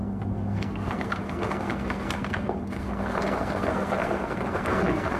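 Plastic bag of shredded cheddar crinkling as it is handled and shaken out over macaroni in a foil pan, the cheese shreds falling onto the pasta. The rustling grows thicker about halfway through, over a steady low hum.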